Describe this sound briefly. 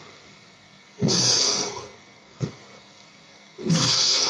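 A man's forceful exhales, one with each repetition of an elbow-to-knee ab exercise.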